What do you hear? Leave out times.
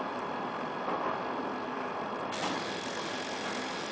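Horizontal automatic ice lolly packing machine running steadily just after start-up: a continuous mechanical whir with a steady high whine and repeated light clicks.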